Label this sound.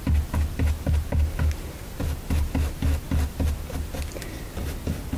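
cardboard handwork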